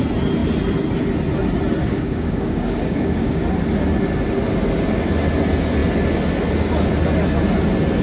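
Steady engine and cabin noise heard from inside the cargo hold of an Embraer C-390 Millennium twin-turbofan military transport. A faint steady whine joins about three and a half seconds in.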